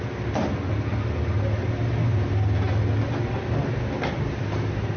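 Power cord plug being pushed into the printer's power socket, with a sharp click about half a second in and a lighter click a little after four seconds, over a steady low hum.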